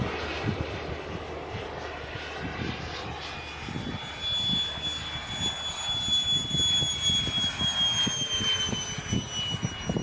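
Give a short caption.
Turbine-powered RC model jet flying by with a steady rushing turbine sound.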